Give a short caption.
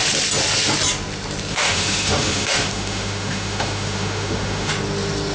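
Onions and tomatoes frying on high heat in oil in a stainless steel pan: a steady sizzle, with sharp clicks and scrapes now and then from a metal utensil against the pan.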